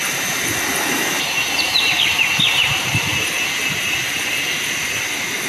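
Forest ambience: a steady high drone of insects, with a quick run of about seven high chirps, each falling in pitch, about one and a half to two and a half seconds in.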